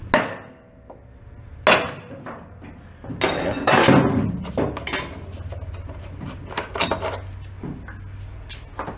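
Mallet blows striking down on the centre of a Kohler Command 18 hp engine's flywheel while a pry bar levers it upward, trying to pop the flywheel off the crankshaft: two sharp strikes about a second and a half apart, then a longer clatter of metal and plastic about three seconds in and lighter knocks and clicks.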